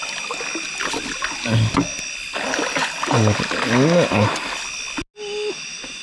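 Short exclamations of a man's voice over a steady, high-pitched chorus of night insects. There is a sharp click about two seconds in, and the sound cuts out suddenly for a moment near the end.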